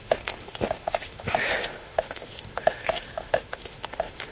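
A spoon stirring a wet mixture of wild garlic and beaten egg in a pot, with irregular light clinks and scrapes against the pot.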